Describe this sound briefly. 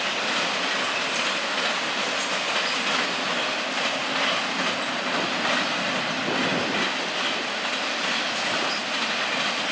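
Freight train of autorack cars rolling past at close range, steel wheels running steadily on the rails.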